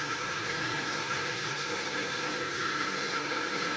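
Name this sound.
table saw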